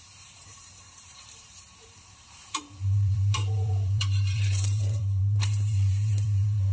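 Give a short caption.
Metal spatula scraping and pressing a paratha on a hot iron tawa, with oil sizzling, in scattered scrapes and clicks.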